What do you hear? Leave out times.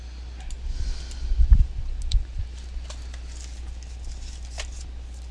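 A few scattered computer mouse clicks, faint, over a steady low hum.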